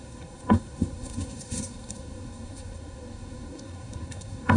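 Small fishing tackle (sinker, bead and swivel on the line) handled while a Carolina rig is tied: two sharp clicks, one under a second in and one near the end, with a few light taps between.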